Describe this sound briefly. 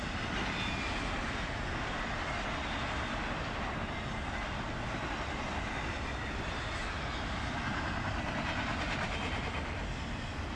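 BNSF freight train rolling by: a steady, loud rumble and hiss of wheels on rail that holds without a break.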